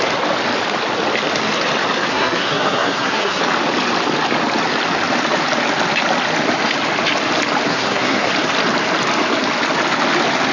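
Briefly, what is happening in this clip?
Creek water running steadily, an even rush.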